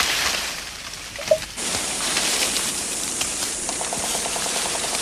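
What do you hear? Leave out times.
Leaves rustling and twigs crackling as an elephant pulls at and feeds on branches, with many small snaps.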